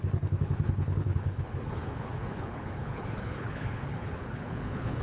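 Motorcycle engines running at low speed: a low pulsing rumble that eases off and evens out for a few seconds in the middle.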